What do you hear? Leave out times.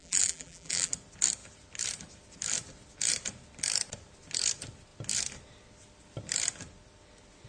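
Ratchet wrench clicking in short irregular runs while tightening the metal nuts of the hose fittings on a wine pump's brass ports.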